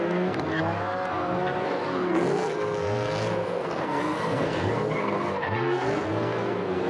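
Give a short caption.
A car doing donuts: its engine revving up and down again and again while the tyres squeal and skid on the pavement.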